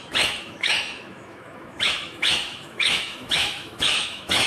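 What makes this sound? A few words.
parrot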